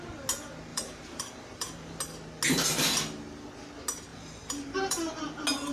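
A metal spoon and fork clinking repeatedly against a ceramic bowl while eating noodles, about a dozen sharp clinks. About two and a half seconds in there is a louder, short slurp.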